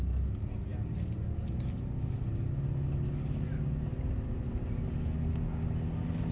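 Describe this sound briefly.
A vehicle engine heard from inside the cabin, pulling away and accelerating.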